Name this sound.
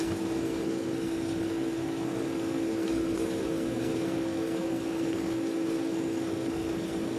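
scissors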